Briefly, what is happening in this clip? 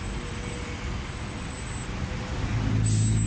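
Busy road traffic with buses' engines idling and pulling away among passing cars.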